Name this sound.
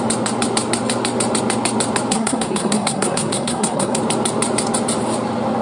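shaker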